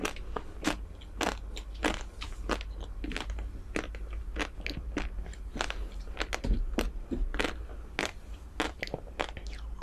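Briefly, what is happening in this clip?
Close-miked eating sounds of chocolate desserts: irregular crisp crunches and crackles of a chocolate-coated ice cream bar's shell, along with wet chewing.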